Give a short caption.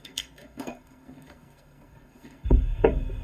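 Plastic LEGO bricks being handled and pressed together on a tabletop: irregular clicks, snaps and knocks over a low rumble of handling.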